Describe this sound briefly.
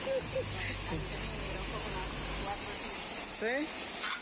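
Steady rush of a waterfall pouring into a rock pool.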